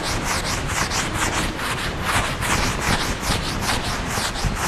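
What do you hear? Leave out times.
Writing on a board.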